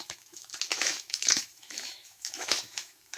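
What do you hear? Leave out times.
Packaging crinkling and rustling in irregular bursts as a package is opened by hand.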